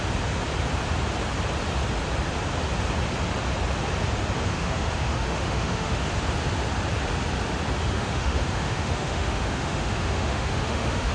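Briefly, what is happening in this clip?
Blue Earth River in flood, a torrent of whitewater pouring past the Rapidan Dam: a steady, heavy rush of water that does not let up.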